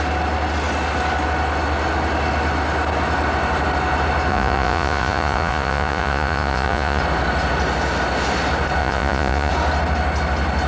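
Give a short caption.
Santa Fe diesel-electric freight locomotives and train cars rolling past close by, with a steady deep engine hum, continuous rumble and steady high-pitched wheel squeal.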